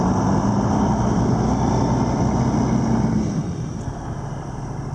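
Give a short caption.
Cummins N14 inline-six diesel in a Freightliner FLD 120 tractor under load as the truck is driven.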